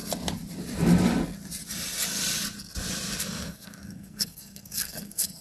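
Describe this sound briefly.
Newborn kittens mewing while nursing.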